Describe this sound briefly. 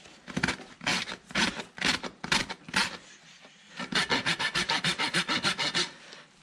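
A farrier's rasp filing down a horse's bare hoof, in runs of quick back-and-forth scraping strokes broken by short pauses.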